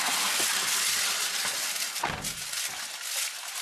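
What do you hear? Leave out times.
Paper bag and wrapping crinkling and rustling as purchases are packed at a shop counter, a dense run of crackles over a faint steady hum.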